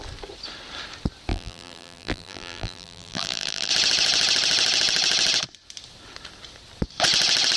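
Airsoft rifle firing two full-auto bursts of rapid, evenly spaced shots: a longer one of about two seconds starting nearly three and a half seconds in, then a shorter one of about a second near the end.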